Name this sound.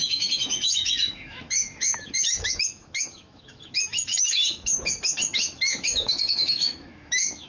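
cockatiel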